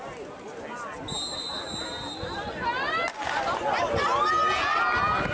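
Spectator chatter, then a steady high whistle for about a second and a half. A single sharp crack halfway through is a starter's pistol starting the 4x200 relay, and spectators' yelling and cheering grows louder after it.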